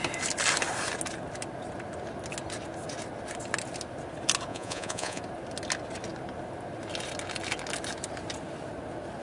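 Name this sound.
wrapper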